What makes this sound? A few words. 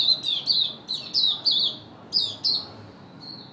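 songbird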